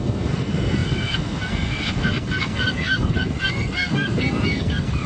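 Gulls calling: many short, arching cries, several a second and overlapping, with one longer held call near the start; the calls die away near the end. Under them runs the steady rush of water breaking over rocks.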